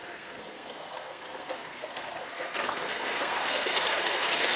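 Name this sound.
stream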